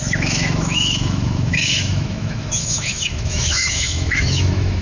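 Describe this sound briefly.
Macaques screeching during a fight.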